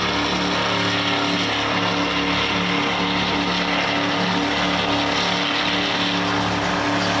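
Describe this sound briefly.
Motorboat engines running, several engine tones overlapping and shifting slightly in pitch, over a steady hiss of water wash and wind.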